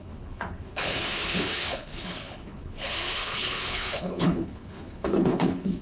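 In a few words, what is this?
drill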